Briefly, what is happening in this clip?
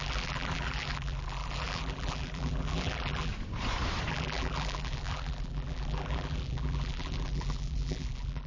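Wind buffeting the microphone with a heavy low rumble while skiing, and skis hissing through powder snow.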